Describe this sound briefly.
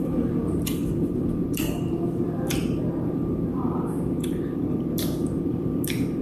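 Wet mouth sounds of a person eating fried chicken close to the microphone.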